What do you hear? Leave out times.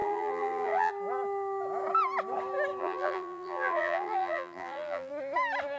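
Chorus howl of wolves, with people howling along.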